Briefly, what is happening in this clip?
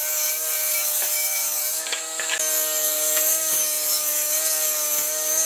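Electric woodworking machinery running with a steady motor hum and the hiss of cutters working wood.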